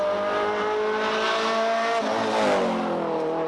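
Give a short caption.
Rally car engines at high revs, climbing in pitch through the gears and dropping sharply on lifts and shifts as the cars drive a stage, in several clips joined by abrupt cuts.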